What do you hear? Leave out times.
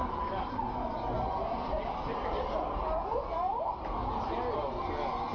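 Loud, dense haunted-attraction din: indistinct voices over a steady droning soundtrack, with a few short rising and falling cries.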